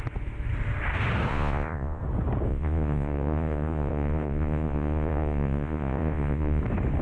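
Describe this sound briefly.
Heavy wind buffeting the microphone of a fast-moving small motorboat, over the boat's engine and water rushing past the hull.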